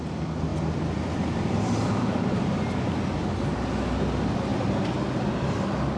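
Steady city traffic rumble, swelling a little about one and a half seconds in.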